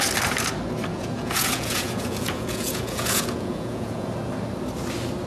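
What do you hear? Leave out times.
Close crinkly rustling in two spells.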